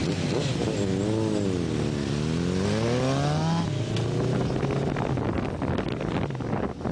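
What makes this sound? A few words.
motorcycle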